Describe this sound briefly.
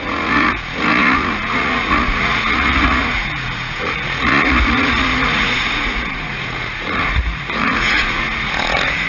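Motocross bike engine heard from a camera mounted on the bike, revving up and falling back again and again as the rider accelerates and shuts off around a dirt track. It surges loudly several times.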